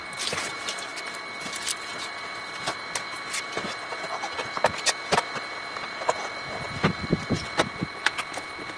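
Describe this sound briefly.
Scattered clicks, clinks and knocks of hand tools and small parts being handled and put away into drawers and shelves, over a steady faint high whine.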